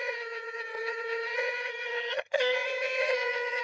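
A voice stretched out by editing into one loud, steady, high tone that holds for about two and a half seconds. It cuts out briefly, then starts again as a second held tone at the same pitch.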